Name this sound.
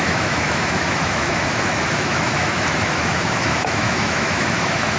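frying, stream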